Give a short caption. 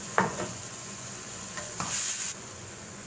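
Spatula stirring and scraping stir-fried bean sprouts in a nonstick wok, with a light sizzle. There are a few knocks against the pan.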